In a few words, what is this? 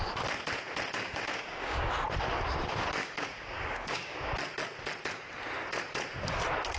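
pistol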